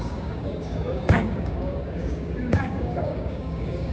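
Two boxing-glove punches landing on a hanging teardrop punching bag, about a second and a half apart, the first the louder.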